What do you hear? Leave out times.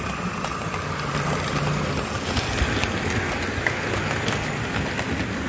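HO-scale model train running on sectional track: the locomotive's electric motor hums, and the wheels click over rail joints.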